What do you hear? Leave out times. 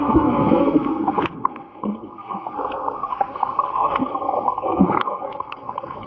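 Muffled rushing and gurgling water noise heard through a camera held underwater in shallow water, with scattered sharp clicks.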